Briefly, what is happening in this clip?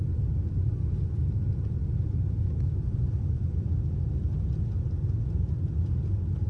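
Jet airliner's engines and rolling wheels heard from the cabin over the wing: a loud, steady rumble as the plane rolls down the runway for takeoff.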